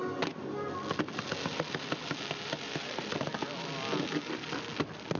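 Fireworks firing in quick succession: a dense run of sharp cracks and pops from fans of rockets launched off the harbour water, with one louder bang near the end.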